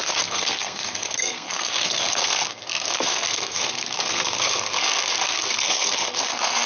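Subway sandwich paper wrapper crinkling and rustling as it is handled, a continuous crackle that eases off near the end.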